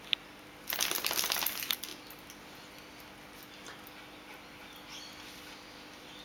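Two dogs, a Jack Russell terrier and a golden retriever, play over a plush toy. There is a sharp click at the start, then about a second of dense rustling and scuffling about half a second in, followed by fainter sounds as the retriever mouths the toy.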